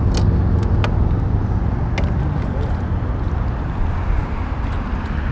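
A steady low rumble with a few faint clicks near the start.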